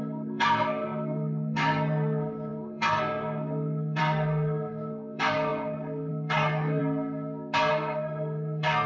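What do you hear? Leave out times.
Swinging church bells struck by their clappers, close up inside the bell tower. They come from a ring of three bronze bells tuned D♯4, G♯4 and F5.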